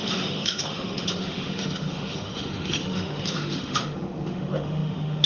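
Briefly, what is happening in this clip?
Chana dal being washed by hand in an aluminium bowl: water sloshing as fingers rub and stir the lentils, with many small splashes and clicks of grains. A low steady hum runs underneath.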